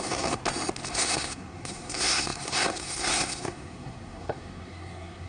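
Stick welding arc on aluminum: an aluminum electrode struck three times in short bursts of crackling and hissing as a T-joint is tacked, the arc stopping about three and a half seconds in.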